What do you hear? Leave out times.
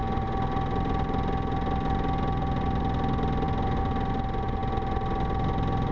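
Helicopter in flight heard from inside the cockpit: a steady, loud low drone with a constant high whine over it.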